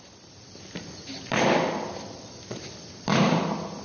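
Two sharp bangs about two seconds apart, each dying away over about half a second, over a faint steady hiss.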